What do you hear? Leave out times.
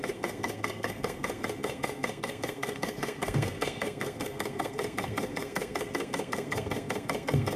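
Small walking-beam model Stirling engine, flame-heated, running with a rapid, even mechanical ticking and a steady faint hum. A few soft low thumps come through now and then.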